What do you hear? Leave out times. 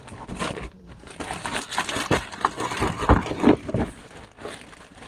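Plastic poly mailer bag crinkling, rustling and tearing as it is cut and pulled open by hand, in irregular bursts with a few short pauses and scattered clicks.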